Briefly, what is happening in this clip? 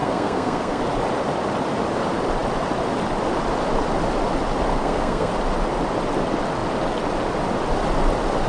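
Eel River running steadily over shallow gravel riffles, an even rushing of water.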